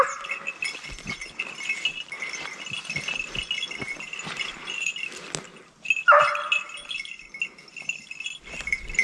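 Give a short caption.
Hunting scent hounds barking in short, sharp cries.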